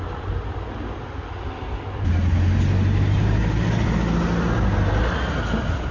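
Motor-vehicle engine hum and road traffic noise: a steady low drone with a wash of noise over it, jumping louder about two seconds in.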